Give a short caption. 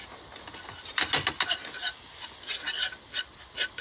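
A cooking utensil scraping and stirring in a skillet as flour is worked into butter, mushrooms and onions to make a roux, in short repeated strokes.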